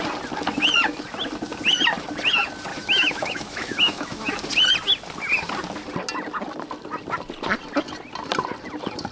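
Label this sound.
duck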